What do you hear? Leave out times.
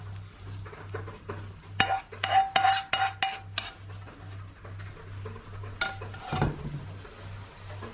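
Spatula scraping chicken karahi out of a nonstick pan into a cut-glass bowl.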